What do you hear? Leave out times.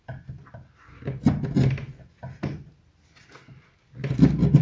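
A hand carving chisel paring shavings from the rim of a wooden bowl.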